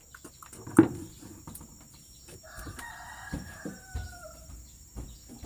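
Machete chopping a slab of pork fat on a wooden chopping block: one loud chop about a second in, then several lighter knocks. A rooster crows once in the middle, its call falling off at the end.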